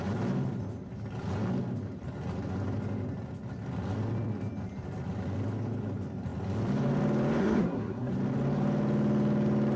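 Motor vehicle engine sound revving continuously, its pitch climbing twice in the second half.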